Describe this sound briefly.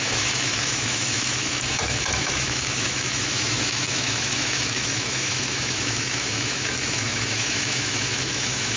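Chicken legs frying skin side down in a skillet over medium-low heat.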